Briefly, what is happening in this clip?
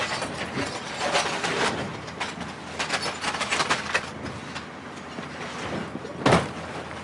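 A television being crushed: continuous cracking and crunching as it breaks apart, broken by many irregular sharp cracks.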